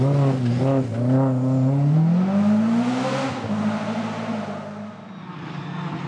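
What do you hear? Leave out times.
Rally car engines at high revs on a special stage, the pitch rising and falling over and over with gear changes, and the sound shifting abruptly a few times.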